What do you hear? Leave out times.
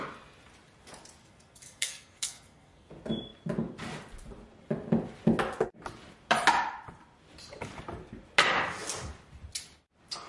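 Metal paint can being pried open and handled on a wooden floor: a run of irregular clicks and knocks from the tool on the lid and rim, the can set down and paint poured into a plastic paint tray.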